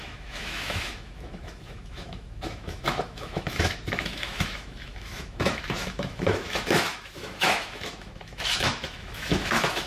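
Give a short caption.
Scissors cutting through packing tape and cardboard, and the box's cardboard flaps being pulled open, in irregular scrapes, rips and knocks.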